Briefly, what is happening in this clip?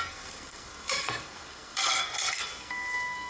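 Metal slotted spatula scraping across a cast-iron skillet as it slides under slices of toasted bread and lifts them out.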